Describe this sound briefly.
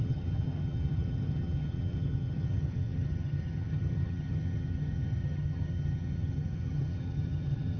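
Boeing 737-800 cabin noise.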